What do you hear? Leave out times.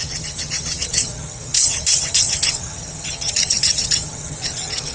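A nail file rasping against natural fingernails in short bursts of quick back-and-forth strokes with pauses between, shaping the nails square.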